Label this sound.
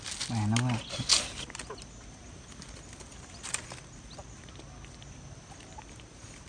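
ambience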